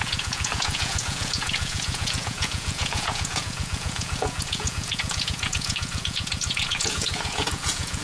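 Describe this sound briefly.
An engine idling with a fast, even low throb, over the light crackle and spitting of eggs frying in oil over a wood fire.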